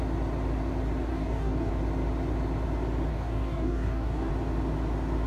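PACCAR MX-13 inline-six diesel of a Kenworth T680 running steadily while parked during a forced DPF regeneration: a constant low rumble with a steady hum over it.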